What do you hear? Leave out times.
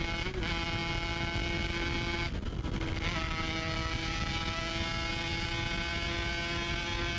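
Yamaha RX-King's single-cylinder two-stroke engine, fitted with a stock-style aftermarket Packing Power muffler, accelerating hard.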